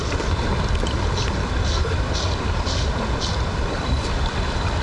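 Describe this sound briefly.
Steady rush of stream water with wind rumbling on the microphone, and short repeated hisses of fly line being stripped in by hand through the rod guides.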